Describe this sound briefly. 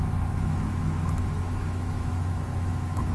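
Steady low background hum with a few faint, brief clicks scattered through it.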